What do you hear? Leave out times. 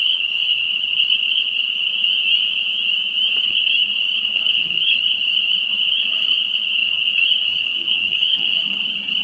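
A dense chorus of spring peepers: many short, rising, high-pitched peeps overlapping in a continuous shrill wall of sound.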